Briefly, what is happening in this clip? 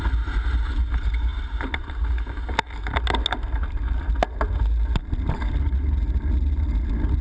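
Steady wind buffeting the microphone of a GoPro on a moving bicycle, a loud low rumble.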